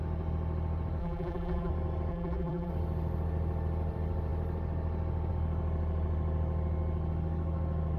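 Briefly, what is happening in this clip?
Bulldozer engine running steadily with a deep, even hum.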